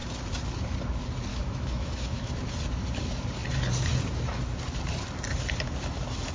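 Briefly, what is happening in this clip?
Two Rottweiler puppies tussling over a rubber ball: faint scuffling and scraping, with a couple of sharp clicks, over a steady low background rumble.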